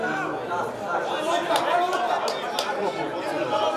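Several voices talking at once in overlapping chatter, with no single speaker standing out.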